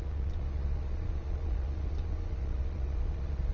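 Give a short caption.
Tadano 180G-5 crane's diesel engine running steadily, a deep constant drone heard from inside the operator's cab.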